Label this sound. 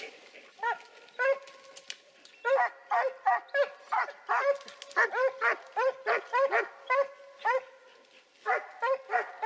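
dog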